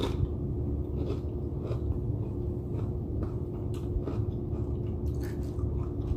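Close-miked chewing of crisp fried corn tortilla, with irregular crunches every half second or so as the bite is broken down.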